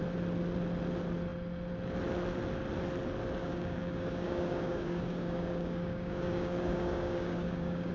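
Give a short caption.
Electric motor and propeller of a Slow Stick RC plane running at a steady hum in flight, heard from a camera on the airframe, with a rush of air over the microphone. The hum dips briefly a couple of times.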